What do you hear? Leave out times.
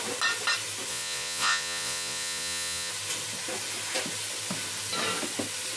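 A metal ladle stirring in a metal cooking pot over an open wood fire.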